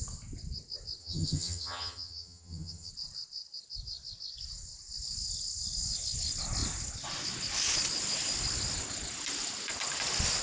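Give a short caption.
Insects, crickets by their sound, chirping in a steady, rapidly pulsing high trill, over a low rumble of wind on the microphone.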